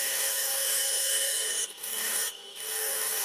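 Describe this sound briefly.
Wood lathe spinning a carob (algarrobo) vase blank while a hand-held turning tool cuts into it, hollowing the mouth: a rough scraping hiss of steel on wood that comes and goes in passes, with short pauses between cuts.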